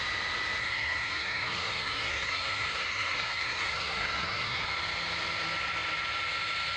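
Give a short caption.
A C-5 Galaxy's four turbofan engines spooling up to takeoff power.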